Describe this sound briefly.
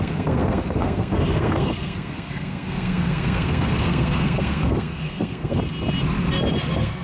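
Engine and road rumble heard from inside a moving vehicle crossing a bridge, with knocks and rattles from the cabin. Several short high-pitched tones come and go.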